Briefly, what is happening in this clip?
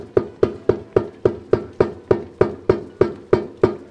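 Wooden spatula knocking against the side of an aluminium pot as it stirs thick pepper sauce.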